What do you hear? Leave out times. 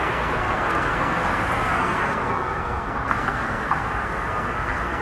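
Steady, even noise of road traffic from surrounding streets.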